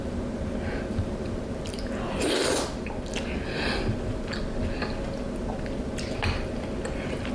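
Close-up mouth sounds of a person eating seafood: chewing with small wet clicks and smacks, and one short, loud hiss-like burst about two seconds in.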